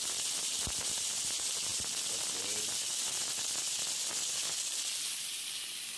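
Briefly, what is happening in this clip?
Ribeye steak sizzling in a cast-iron skillet, a steady hiss.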